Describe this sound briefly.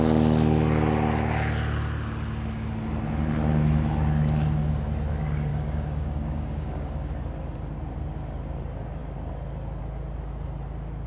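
Aircraft engine passing by.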